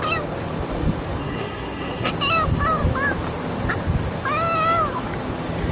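Kitten meowing as a pit bull puppy wrestles on top of it: a few short meows, a quick run of them in the middle, then one longer rising-and-falling meow near the end.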